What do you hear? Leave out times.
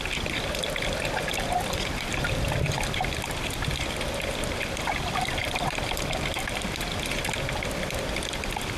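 Underwater sound picked up by a submerged camera over a coral reef: a steady, muffled water hiss dotted with scattered short clicks and crackles.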